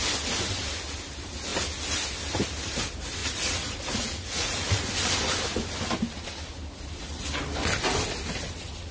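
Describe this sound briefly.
Plastic trash bags rustling and crinkling as they are pushed and pulled with a reach grabber.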